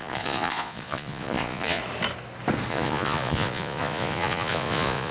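Handling noise as a person gets out of a truck cab and gathers papers off the cab floor. A quick run of clicks, knocks and rustles lasts for roughly the first three seconds, then gives way to a steady low hum.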